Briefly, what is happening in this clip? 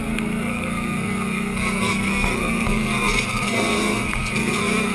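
Quad (ATV) engine running while riding, heard from on board.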